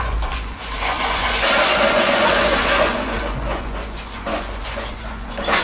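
Charcoal briquettes pouring out of a chimney starter, tumbling and clattering onto the metal grate of a perforated steel fire pot. The clatter is thickest in the middle, with a few separate knocks near the start and near the end.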